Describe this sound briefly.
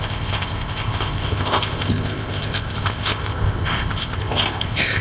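Light scattered clicks and rubbing of metal and nitrile gloves as a water pump pulley is handled and seated onto the pump hub, over a low steady hum.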